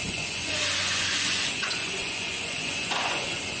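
Vibratory bowl feeder running, steel screws and washers rattling steadily along its vibrating tracks as a continuous hiss-like chatter, over a low steady hum from the feeder's drive.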